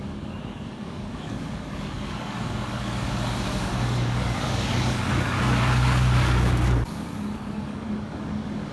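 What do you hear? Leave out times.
Heavy lorries and other traffic passing on a highway: a steady engine drone swells into several loud pass-bys, one after another.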